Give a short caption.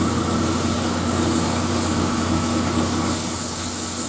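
Steam locomotive D51 498 standing at a platform.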